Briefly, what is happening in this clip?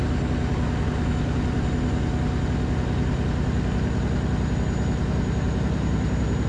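Kenworth W900 semi truck's diesel engine running steadily at highway speed.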